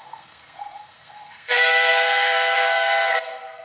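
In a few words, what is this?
steam whistle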